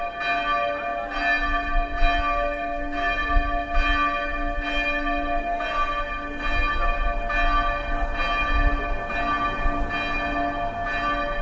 Sv. Salvator church - Sv. Salvator
Bells ringing at the end of Sunday morning Mass
Praha-Praha, Czech Republic, 14 June 2015